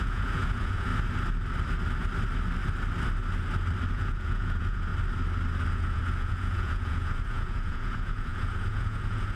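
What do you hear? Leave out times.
Bushcaddy ultralight floatplane's engine and propeller droning steadily in flight on the approach to a water landing, heard from a camera mounted outside the aircraft on the float struts.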